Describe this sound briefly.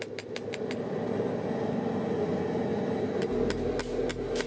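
Hand hammer striking a red-hot steel cleaver blank on an anvil, a steady run of rapid, regular blows as the blade is forged.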